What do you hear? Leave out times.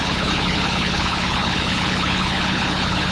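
Large sawmill band saw, belt-driven by a stationary engine, running steadily while a log on the carriage is pushed through the blade. A constant mechanical hum.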